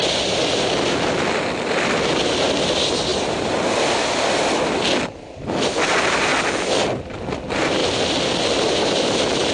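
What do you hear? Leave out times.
Wind rushing over the microphone of a motorcycle riding along at speed.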